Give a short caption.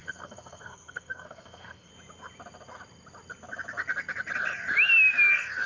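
White-breasted waterhens calling.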